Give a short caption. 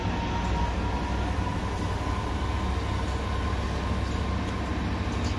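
Freight train of open box wagons rolling steadily past, a continuous rumble of wheels on rail with a few sharp clicks.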